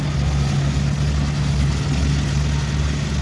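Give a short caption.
Rice combine harvester's diesel engine running steadily under load.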